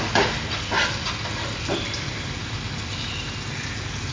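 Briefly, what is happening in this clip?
Minced garlic frying in oil in a pan, a steady soft sizzle.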